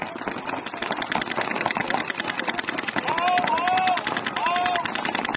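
Paintball markers firing in rapid streams from several players at once, a dense continuous run of pops that grows louder after about a second, with shouts between players around the middle.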